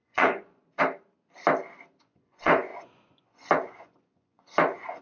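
Dollar Tree santoku knife chopping through an apple onto a cutting board: six separate chops, about one a second.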